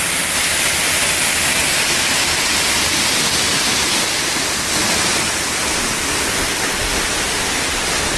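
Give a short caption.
Waterfall swollen with spring snowmelt runoff, pouring down a steep rock face.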